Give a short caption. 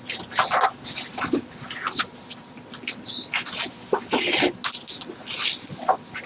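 Soft handling noise of paper and card pages as thread is pulled through and looped around the stitching holes: scattered short scrapes, rustles and light clicks.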